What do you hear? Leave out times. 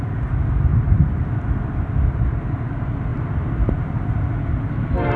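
A low steady rumble.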